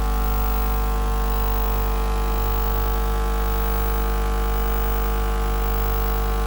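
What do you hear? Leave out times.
Steady electrical mains hum with a buzz of many evenly spaced overtones, unchanging throughout; no other sound stands out.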